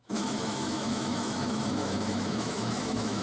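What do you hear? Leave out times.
Cordless drill spinning a wire cup brush against a rusty steel bonnet, scrubbing off loose rust and flaking paint. It is a steady whirring grind that cuts out for a moment several times as the trigger is let go and squeezed again.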